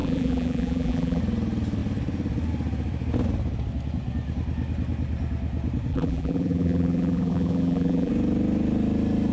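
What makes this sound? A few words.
ATV engine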